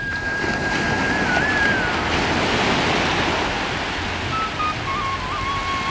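Sea surf breaking and washing up a sandy beach: a steady rushing that swells about halfway through, with a faint thin steady tone over it.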